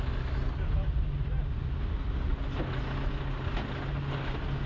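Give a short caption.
Heavy truck diesel engine idling steadily with a low, even hum.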